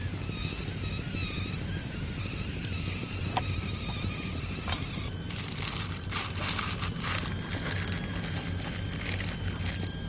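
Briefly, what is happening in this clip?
Steel dishes clinking as they are set on a stainless steel tray, over a steady low hum.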